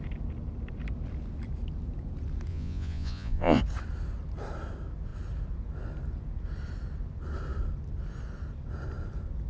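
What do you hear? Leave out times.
A man breathing hard as he hoists a heavy barracuda onto a hanging scale.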